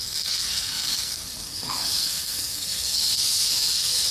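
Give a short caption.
Entrecote steak searing on a hot cast-iron griddle plate.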